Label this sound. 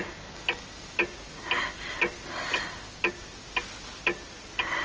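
clock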